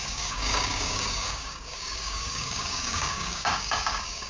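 Small toy RC race car's electric drive motor and plastic gears whirring as it runs across a hardwood floor, with a sharp knock about three and a half seconds in.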